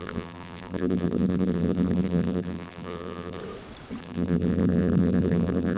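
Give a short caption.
Scuba diver breathing through a regulator underwater.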